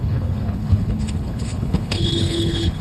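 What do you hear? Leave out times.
Roadside traffic: a steady rumble of passing engines and tyres, with short vehicle horn toots.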